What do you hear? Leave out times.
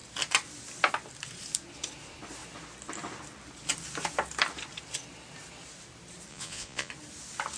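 Pages of an old book being turned and handled by hand: short, soft paper rustles in small clusters several times, between quiet stretches.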